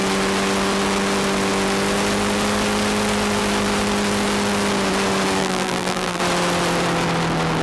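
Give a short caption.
Kawasaki ER-5's parallel-twin engine heard from on the bike while riding through bends. Its note holds steady.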